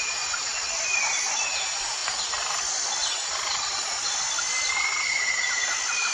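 Nature ambience: a steady high insect trilling, like crickets, with a few short bird chirps here and there, one longer chirp about four and a half seconds in.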